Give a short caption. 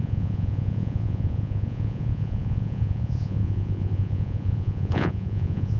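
Car driving on a road, heard from inside the cabin.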